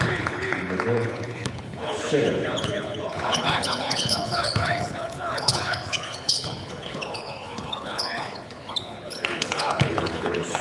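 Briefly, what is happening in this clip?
Basketball game sounds: a ball bouncing on a hardwood court under a steady mix of voices calling and shouting, with many short knocks and clicks.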